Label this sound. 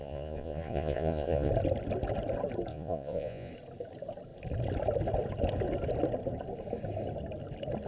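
underwater water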